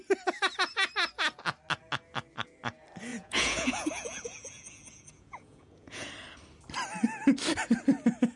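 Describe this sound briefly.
Several bouts of hearty laughter, each a quick run of 'ha-ha-ha' pulses.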